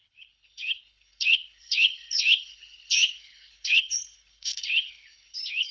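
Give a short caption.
Eurasian nuthatch singing in several bouts with short breaks.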